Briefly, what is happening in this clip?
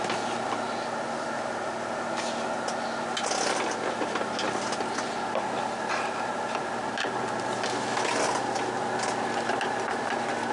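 Scattered clicks, knocks and a jangle of keys from handling around a car's steering column: an ignition key on its ring and a screwdriver against plastic trim.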